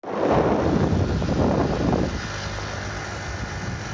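Small moped engine running as it carries two riders over sand, louder over the first two seconds and then steadier.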